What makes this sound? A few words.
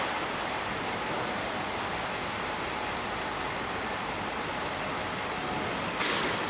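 commuter train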